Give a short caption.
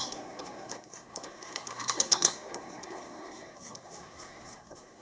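Steel boring-head parts and Allen cap screws being handled and fitted together by hand: scattered light clicks and metal-on-metal clinks over soft rubbing and handling noise.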